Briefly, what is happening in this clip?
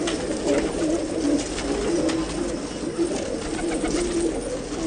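A flock of domestic fancy pigeons cooing, many low coos overlapping into a continuous burbling chorus.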